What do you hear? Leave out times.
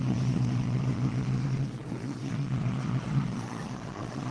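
Yamaha 150 hp OX66 two-stroke V6 outboard driving a 19-foot center-console boat under way.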